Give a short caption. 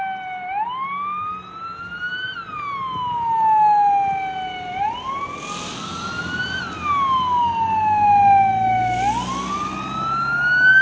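Scania P450 heavy fire engine on an emergency run.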